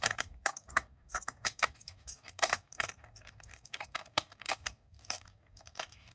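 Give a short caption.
Small, sharp clicks and taps of a die-cast Tomica toy truck and its plastic boat load being handled in the hands.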